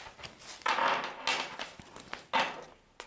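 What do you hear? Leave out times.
Tarot cards being handled on a table: irregular papery rustles and soft taps as the cards are shuffled, drawn and laid down.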